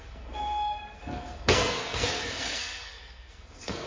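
Heavy thuds in a gym with a rubber floor. The loudest comes about one and a half seconds in and is followed by a clatter and ring, with a smaller thud near the end. A short ringing tone sounds just before the big thud.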